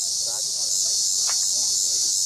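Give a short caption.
Steady, high-pitched chorus of summer insects with a fine, even pulse, the loudest sound throughout. Faint distant voices are heard under it now and then.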